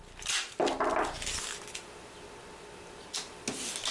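Duct tape handled on a wooden tabletop: a sharp tap about half a second in, a short rasp of tape peeling off the roll, then a few light taps near the end as the new strip is pressed down beside the first one.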